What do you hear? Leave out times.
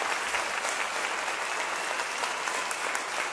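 A large audience applauding in a reverberant church after a piece ends.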